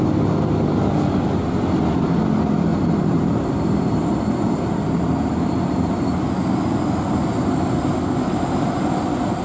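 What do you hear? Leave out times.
Diesel engine of a loaded Mitsubishi Canter dump truck pulling uphill, a steady, loud drone with passing motorbike and traffic noise.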